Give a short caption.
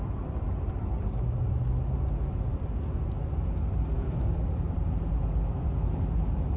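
Steady low road and engine rumble of a moving car, heard from inside the cabin.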